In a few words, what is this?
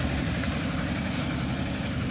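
truck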